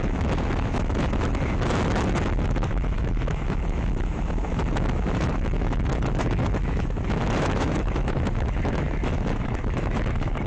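Heavy wind rushing over the microphone of a motorcycle riding at highway speed, a steady loud rumble with the bike's running and road noise underneath.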